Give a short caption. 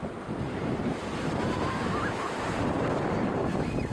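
Ocean surf breaking and washing in around the waders' legs, with wind buffeting the microphone.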